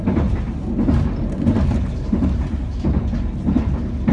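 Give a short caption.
Steady low rumble of a moving passenger train heard from inside the carriage.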